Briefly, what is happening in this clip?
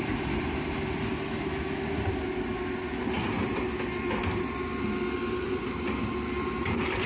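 Komatsu PC195 excavator's diesel engine running steadily as the machine works.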